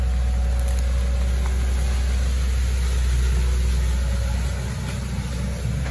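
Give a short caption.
Hitachi ZX110 excavator's diesel engine running steadily.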